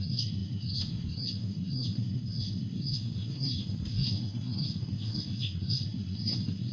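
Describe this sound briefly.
Newly hatching chicken chicks peeping.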